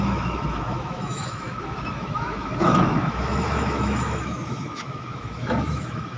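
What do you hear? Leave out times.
Heavy diesel machinery running in a container yard.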